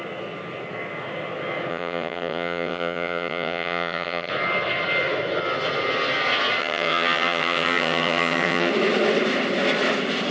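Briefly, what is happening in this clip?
A Boeing 737-800's two CFM56-7B turbofan engines at takeoff thrust during the takeoff roll.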